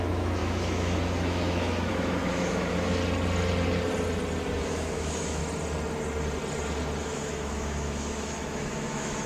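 Goodyear Zeppelin NT airship's propeller engines droning steadily as it flies low overhead. The drone is loudest about three and a half seconds in, then eases slightly.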